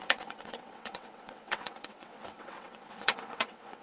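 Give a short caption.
Small screwdriver unscrewing the hard-drive bracket screws in a MacBook Pro's aluminium unibody: faint, irregular light clicks and ticks of the driver tip and screws against metal, in a few loose clusters.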